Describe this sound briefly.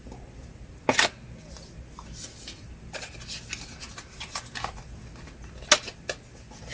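A cardboard product box being handled and opened by hand.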